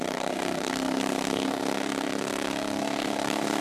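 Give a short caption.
A Triumph Bonneville Scrambler 900's 900cc parallel-twin engine runs under way through an aftermarket "VW pipes" exhaust.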